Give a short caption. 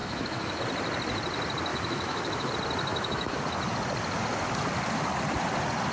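Creek water running steadily after rain.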